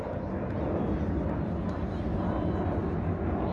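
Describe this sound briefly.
Loud, continuous jet engine roar from a fighter jet flying overhead, swelling and dipping as it passes.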